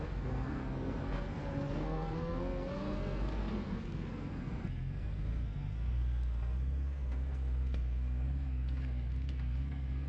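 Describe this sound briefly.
Nissan Patrol GR 4x4's engine pulling under load.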